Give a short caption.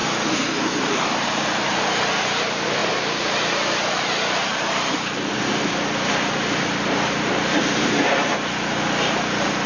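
Hot Boss 4000 PSI hot-water pressure washer at work: its carbureted gas engine running steadily under the hiss of the high-pressure water spray striking the side and wheels of a travel trailer.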